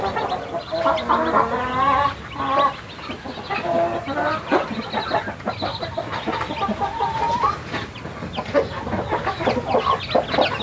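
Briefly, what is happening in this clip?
A mother hen clucking to her brood in several runs of low, wavering calls. Her chicks peep steadily and high underneath.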